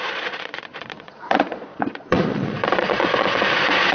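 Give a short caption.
Fireworks bursting.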